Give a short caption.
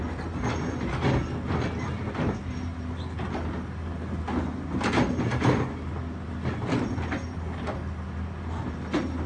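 Excavator diesel engine running steadily, under irregular crunching and clanking as its hydraulic concrete pulverizer jaw works through a pile of concrete and rebar rubble.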